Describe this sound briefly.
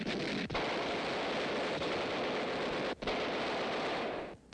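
Sustained rapid automatic gunfire, a dense unbroken crackle of shots.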